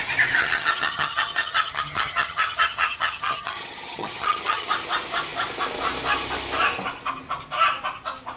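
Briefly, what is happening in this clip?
Chickens clucking.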